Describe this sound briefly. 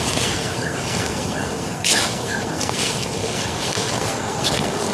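A few sharp snaps and clicks as vegetable plants are handled and picked.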